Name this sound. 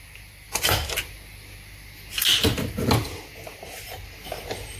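circuit board handling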